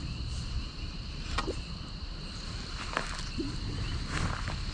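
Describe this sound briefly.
A steady insect chorus holds a high, even trill, with scattered sharp clicks and short chirps or pops over it.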